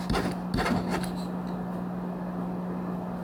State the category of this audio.
Sound effects > Objects / House appliances